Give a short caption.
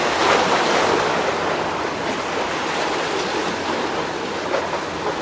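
Harbour ambience of waves washing and wind.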